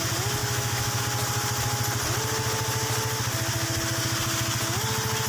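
Small motorcycle engine of a motorela passenger tricycle running steadily with a fast, even pulse, heard from inside the passenger cab, over a steady hiss of rain.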